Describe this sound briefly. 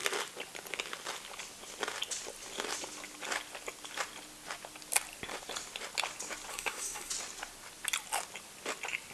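Close-miked crunching and chewing of a whole pani puri, the crisp fried puri shell cracking between the teeth in many small crunches.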